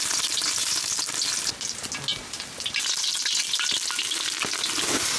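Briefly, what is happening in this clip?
Pieces of sheep tail fat frying and sizzling in a hot wok, stirred with a wooden spatula.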